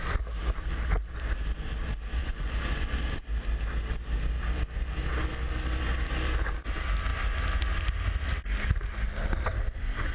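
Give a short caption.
Snowmobile engine running under way, its pitch rising and falling with the throttle, with wind buffeting the microphone and a few sharp knocks.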